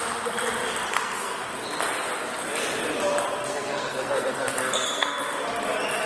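Table tennis rally: the ball ticking back and forth off the rackets and table, over a steady background of voices.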